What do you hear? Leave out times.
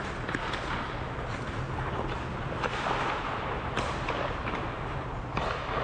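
Ice hockey play: skates scraping and carving the ice, sticks and puck clacking, with several sharp knocks, over a steady low hum.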